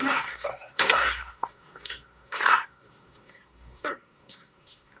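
A spoon stirring chicken curry in a nonstick pan: wet squelching of the gravy and the spoon scraping and tapping against the pan in a few separate strokes, fading to light taps in the second half.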